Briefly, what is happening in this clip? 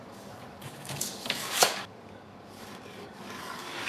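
Bench-marking sounds.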